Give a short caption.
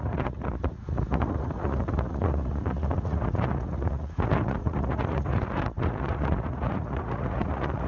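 Wind rushing over the microphone of a camera mounted on a moving road bicycle: a loud, steady rush that flutters in frequent short gusts.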